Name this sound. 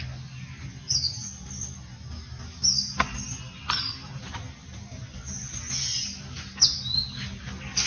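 bird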